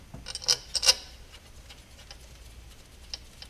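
Metal clinks of new head bolts being set into the aluminium cylinder head of a GM 5.3 LS V8 and started by hand. There is a cluster of sharp clinks about half a second in, then a few faint ticks.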